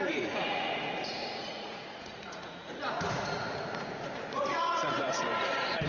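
Reverberant sports-hall din of an indoor ball game: a ball thudding on the hard court floor and players calling out, with a louder shout near the end.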